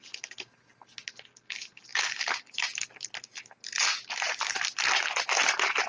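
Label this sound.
card pack wrapper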